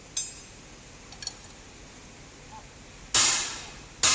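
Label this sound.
hammer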